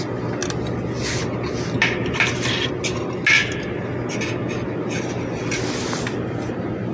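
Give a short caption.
Insulated wires handled and rubbed against the metal housing of a light fitting: faint rustling with scattered small clicks and taps.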